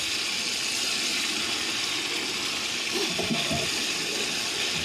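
Steady sizzling from a hot skillet on a portable gas camp stove.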